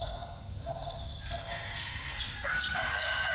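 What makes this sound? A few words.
rooster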